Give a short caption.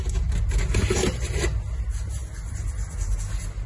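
Paper flour bag rustling and crinkling in short bursts as flour is shaken from it into a steel bowl.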